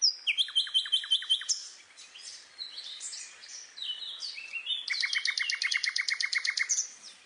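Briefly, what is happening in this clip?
A nightingale singing.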